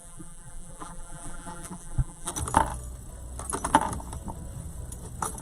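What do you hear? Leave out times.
Cotton fabric strips rustling as they are knotted onto a wire wreath frame, with scattered light clicks and taps from the handling, over a steady low hum.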